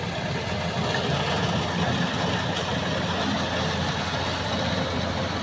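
Rice combine harvester running steadily as it drives through and cuts a field of ripe rice: a loud, even engine drone. It breaks off sharply at the very end.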